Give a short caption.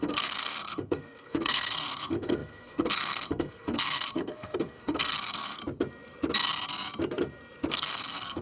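Mechanical printing chatter like a dot-matrix printer.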